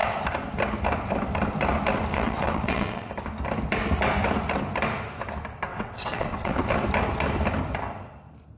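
Ceramic pestle grinding wet fungal mycelium with water in a ceramic mortar: rapid, uneven scraping and knocking of pestle on bowl. It stops shortly before the end.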